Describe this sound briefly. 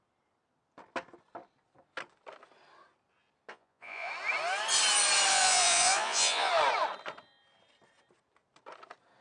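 Ryobi ONE+ 18V brushless sliding miter saw, running on two batteries, cutting through wooden boards. The tail of one cut comes first.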